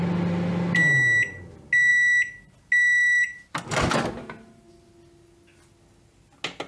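Microwave oven running with a low hum that winds down, then three beeps signalling the end of the cycle. The door then clunks open, the loudest sound here, and a couple of faint clicks follow near the end.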